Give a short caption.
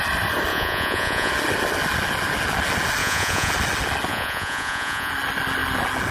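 SUV engine running at high revs as it forces its way through deep snow, its pitch held for long stretches.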